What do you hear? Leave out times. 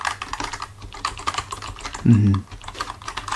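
Typing on a computer keyboard: a steady run of quick, soft key clicks.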